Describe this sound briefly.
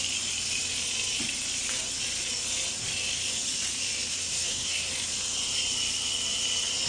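Hurricane cordless foot drill running steadily, its orange sanding pad buffing callus on a heel, a steady motor whir with a light hiss.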